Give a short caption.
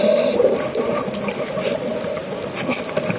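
A scuba diver breathing through a regulator underwater.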